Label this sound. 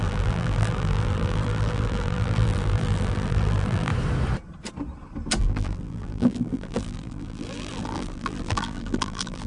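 car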